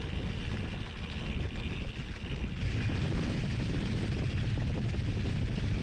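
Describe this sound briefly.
Wind buffeting a GoPro camera's microphone while riding a mountain bike, with the tyres rumbling over a forest trail.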